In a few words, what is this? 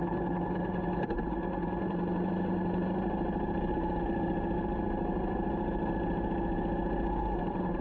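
motorcycle engine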